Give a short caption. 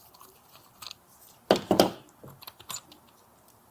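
Screwdriver turning the screw threaded into a Graco Fusion PC spray foam gun's cartridge to draw the cartridge out of the fluid head, with many small clicks and ticks of metal and plastic.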